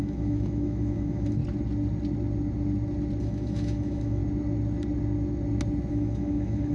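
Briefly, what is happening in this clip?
Steady cabin drone inside a Boeing 767-300ER on the ground, a low rumble with a constant hum.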